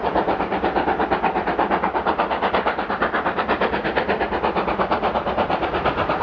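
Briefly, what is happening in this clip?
GWR 4100 class Large Prairie 2-6-2 tank engine 4144 working hard with a train of coaches, its chimney exhaust beating in a rapid, even rhythm as it approaches.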